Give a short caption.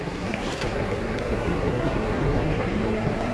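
Sea water washing and sloshing at the surface.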